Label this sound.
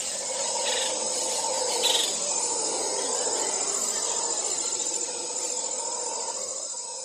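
insects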